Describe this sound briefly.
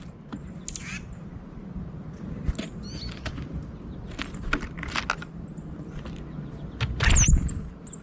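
Tufted titmice at a tray feeder: short, very high, thin chirps scattered throughout, with sharp knocks and wing flutters as the birds land and pick at the peanuts.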